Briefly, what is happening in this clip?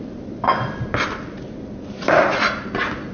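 Chef's knife cutting Brussels sprouts in half against a cutting board.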